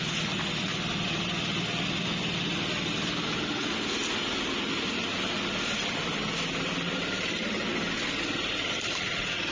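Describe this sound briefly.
A steady low engine drone under a steady high hiss.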